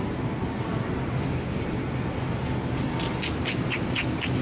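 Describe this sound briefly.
Shopping cart rolling across a smooth store floor: a steady rumble from its wheels and wire basket.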